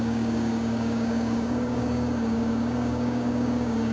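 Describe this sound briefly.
Komatsu PC16 mini excavator's diesel engine running steadily at constant speed while the machine tracks about and pushes snow with a plow. Its note dips and recovers slightly several times as the hydraulics take load.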